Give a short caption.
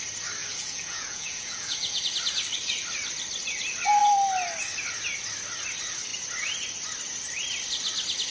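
Outdoor ambience of birds calling.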